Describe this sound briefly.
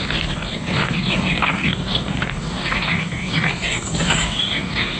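Footsteps of two people walking on a leaf-strewn path, with birds chirping and a low steady hum underneath.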